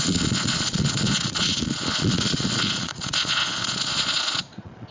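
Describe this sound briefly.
Electric arc welder running a weld on a steel angle-iron bracket.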